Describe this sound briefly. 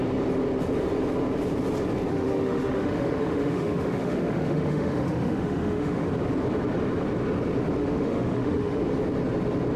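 Cercanías Madrid electric commuter train running, heard from inside the carriage: a steady rumble of wheels on rail with motor hum.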